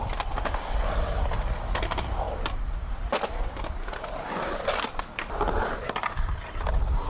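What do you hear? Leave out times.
Skateboard wheels rolling on a concrete bowl with a continuous low rumble, broken by several sharp clacks of the board hitting the concrete and coping.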